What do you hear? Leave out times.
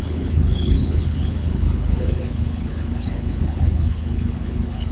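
Outdoor woodland ambience: a steady low rumble, with faint high chirps of insects and birds scattered through it.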